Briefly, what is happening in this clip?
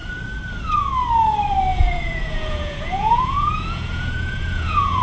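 Fire truck siren wailing, heard from inside the cab.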